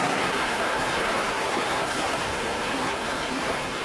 Soundscapes > Nature
Sea.Water.Wave.gull
Sea records with gull Recorded that sound by myself with Recorder H1 Essential